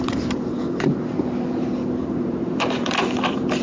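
Scattered small clicks and taps of parts being handled, with a short cluster of quick clicks about three seconds in, over a faint steady hum.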